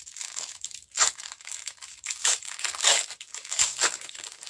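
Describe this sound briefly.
A foil Pokémon TCG booster pack being crinkled and torn open.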